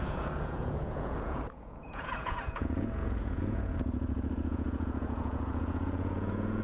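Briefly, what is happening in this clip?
Yamaha Super Ténéré 1200's parallel-twin engine running as the motorcycle rides off.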